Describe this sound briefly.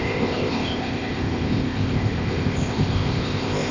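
Florida East Coast Railway double-stack container cars rolling past at speed, a steady rumble and rattle of steel wheels on rail.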